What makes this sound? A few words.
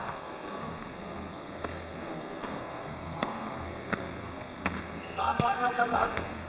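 basketball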